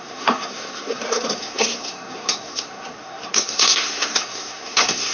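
Hands rubbing and pressing contact paper flat onto a paper part on a plywood bench, mashing it down to make good contact. Scattered paper rustles and light clicks, with a louder rustle near the end as the covered piece slides across the table.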